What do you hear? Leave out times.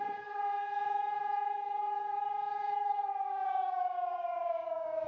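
Civil defense air raid siren on a police-station tower, wailing.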